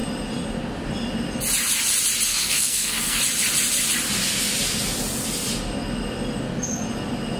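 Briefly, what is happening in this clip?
Surface grinder running with a steady hum.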